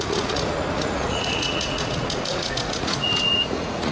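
Loaded airport luggage cart rolling over brick pavers, its wheels rattling and clicking over the joints, over busy curbside noise. Two steady high-pitched tones sound over it: one lasting about a second from the middle, a shorter one near the end.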